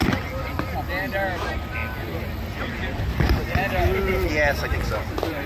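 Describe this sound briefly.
Foam-padded LARP swords striking shields and each other in sparring: a series of sharp smacks at irregular intervals, with voices talking in the background.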